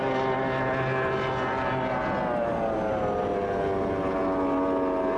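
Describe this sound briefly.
A motorboat engine running steadily.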